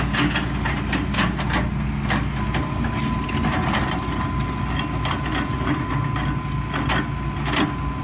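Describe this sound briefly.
Hitachi crawler excavator's diesel engine running steadily under load, with repeated knocks and scrapes as the bucket digs and drags soil across a slope.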